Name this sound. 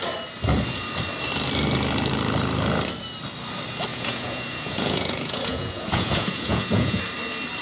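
jackhammer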